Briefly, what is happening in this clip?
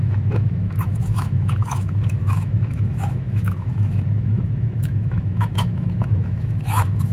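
Powdery ice crunching and crackling as gloved hands squeeze and crumble a packed lump of it, a dense run of small irregular crunches over a low steady hum.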